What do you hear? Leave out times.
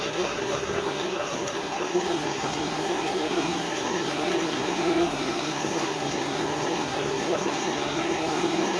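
Farm tractor engine running steadily at a constant speed, heard close to its upright exhaust stack.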